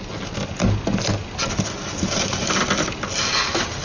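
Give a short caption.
Masking tape picked at with fingernails and peeled back off a lacquered guitar top: faint scratching and rustling.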